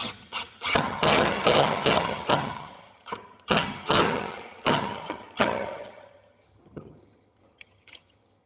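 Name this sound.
impact driver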